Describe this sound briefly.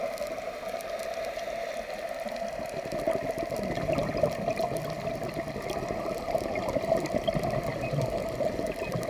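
Muffled underwater rushing and gurgling heard through a dive camera's housing, the sound of the diver's surroundings and bubbles.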